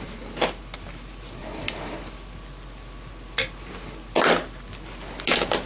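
Fly-tying scissors and tools handled at the vise: a few short, sharp clicks and snips as the tinsel is trimmed, the loudest cluster about four and a half seconds in and another about a second later.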